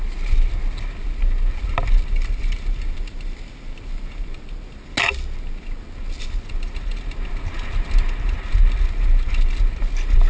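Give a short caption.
Downhill mountain bike riding over rough trail, with steady wind rumble on the microphone and scattered rattles and knocks from the bike.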